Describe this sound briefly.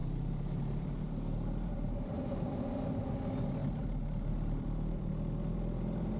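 Motorcycle engine running under way, with wind rushing past the microphone.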